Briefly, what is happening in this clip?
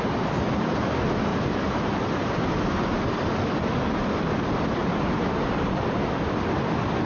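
Mountain river rushing through a whitewater rapid close by: a steady, unbroken rush of water.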